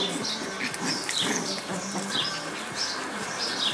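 Small birds chirping in short, falling chirps, a few times a second, over low growling from puppies at play.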